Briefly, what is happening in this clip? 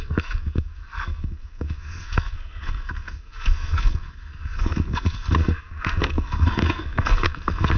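Skis sliding and chattering over packed, tracked snow, a rapid irregular clatter and scrape, with wind rumbling low on the camera's microphone.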